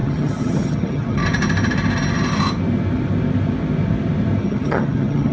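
Spice jars and shakers being handled: a grating rattle lasting about a second as a jar's screw lid is twisted, then a sharp clack of a lid or jar set down on the counter about four and a half seconds in.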